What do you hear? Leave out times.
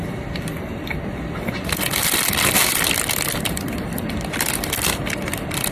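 Irregular crinkling and rustling handling noises.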